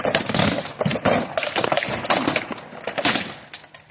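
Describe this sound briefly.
Rattan swords striking wooden shields and steel armour in a rapid, irregular flurry of knocks and cracks, with armour rattling as the fighters move.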